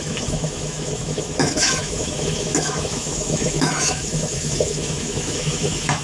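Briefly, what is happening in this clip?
Sliced zucchini, bell pepper and onion sizzling in oil in a stainless steel frying pan, with a metal slotted skimmer stirring them and clinking against the pan now and then.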